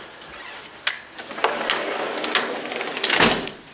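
A door being handled and shut: a few sharp clicks and knocks, then a longer scrape about three and a half seconds in.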